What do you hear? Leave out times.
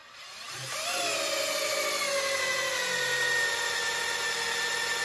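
Cordless drill in reverse turning a Ford small-block V8's stock oil pump through the distributor hole, priming the engine.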